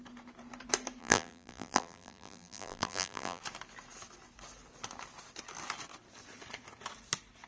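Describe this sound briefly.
Cardboard smartphone packaging being handled.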